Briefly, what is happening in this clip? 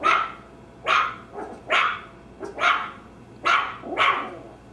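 A small dog, a Maltese, barking over and over in short barks, some single and some in quick runs of two or three, with brief pauses between.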